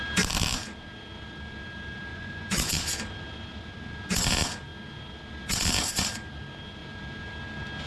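MIG (wire-feed) welder laying four short tack welds on a crack in a car's sheet-steel firewall: four brief bursts of arc crackle, each under half a second, a second or two apart. The welds are kept short so the metal doesn't get too hot and set the sound deadening behind it alight.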